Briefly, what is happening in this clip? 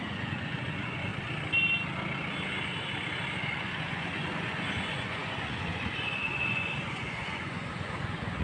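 Vehicle horns honking in traffic.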